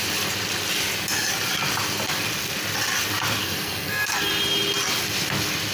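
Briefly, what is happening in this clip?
Chicken karahi sizzling in the pan as cream is stirred in, with a slotted metal spatula scraping and clicking against the pan.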